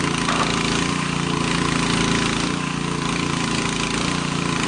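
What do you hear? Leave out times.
An airless paint sprayer rig running steadily while its gun sprays roof coating: a motor drone with the hiss of the spray.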